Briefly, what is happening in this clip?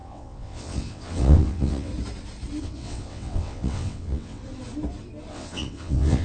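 Bath towel rubbing over a wet, freshly shaved head and face: faint cloth rustling with soft bumps.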